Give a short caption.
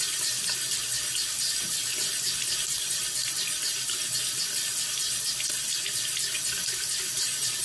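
Bathroom sink faucet running steadily into the basin.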